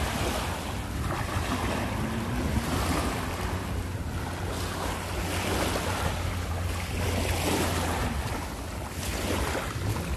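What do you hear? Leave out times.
Small sea waves lapping and washing onto a pebble shore.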